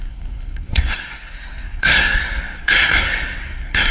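A single shotgun shot from a Browning 525 over-and-under about a second in, with a short echo after it. It is followed by three longer rasping noises that start suddenly about a second apart.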